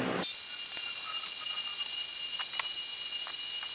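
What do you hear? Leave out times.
A steady high-pitched whine made of several held tones, with light clicks and taps scattered through it from hand work with a screwdriver on the motorcycle's panels.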